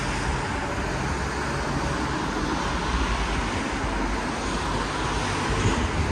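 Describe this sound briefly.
Road traffic.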